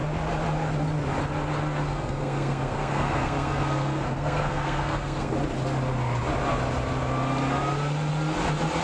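Lancia Delta rally car's engine heard from inside the cabin, running with a steady drone whose pitch sinks slowly over several seconds, then climbs again in a couple of quick steps near the end.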